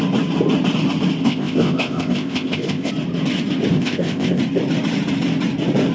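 School marching band's drums beating out a steady, even clatter of strokes over a continuous low rumble.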